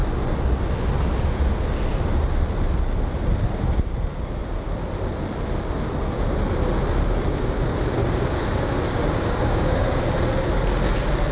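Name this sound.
traffic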